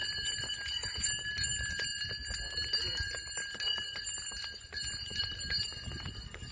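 Bells worn by a bull jingling as it is led away on foot, with the irregular clop of its hooves.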